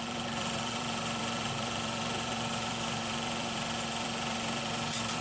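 16mm sound film projector running over the countdown leader: a steady hum and hiss with no soundtrack yet, and a brief double click shortly before the end.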